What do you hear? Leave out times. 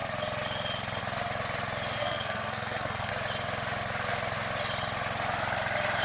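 A small engine running steadily and growing gradually louder.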